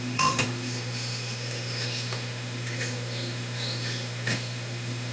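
Eggs being cracked on the rim of a glass blender jar: a few sharp clinks and taps of shell on glass, the loudest about half a second in and two more close together near the end, over a steady low hum.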